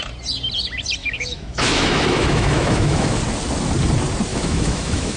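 A few birds chirping, then a sudden thunderclap about two seconds in, followed by rumbling thunder and steady rain.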